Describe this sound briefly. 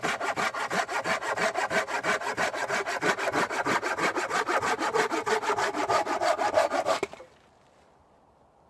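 A hand saw cutting through a log in steady, even back-and-forth strokes.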